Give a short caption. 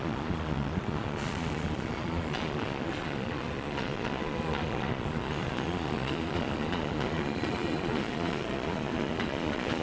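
R142A subway train moving along an elevated platform, its wheels rumbling and clattering on the rails with a loud, steady din.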